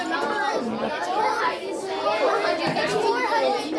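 Chatter of many children talking at once, their voices overlapping as the class talks in small groups at their tables.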